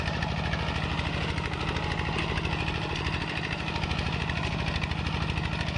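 Two-wheel walking tractor's single-cylinder diesel engine running steadily under load as it pulls a disc plough through dry soil, with a fast, even chug.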